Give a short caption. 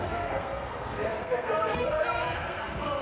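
Basketball being dribbled on a hardwood court, its bounces echoing in a large sports hall.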